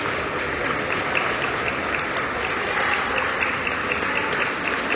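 Applause from a small crowd of spectators and players, a steady patter of many hands clapping at once, with some voices mixed in.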